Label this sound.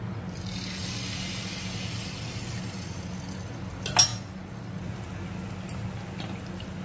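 frying batter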